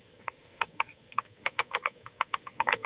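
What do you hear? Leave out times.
Typing on a computer keyboard, picked up through a video call's microphone: a quick, irregular run of short key clicks, ending in a brief hiss that cuts off suddenly.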